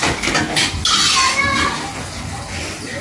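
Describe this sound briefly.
Perforated steel skimmer clinking and scraping against a steel frying pan and a stainless steel colander as fried balls are lifted out of the oil and tipped onto paper towel: a series of light clinks and knocks.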